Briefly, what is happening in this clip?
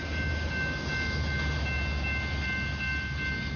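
Double-stack intermodal freight train rolling by with a steady low rumble of the wagons.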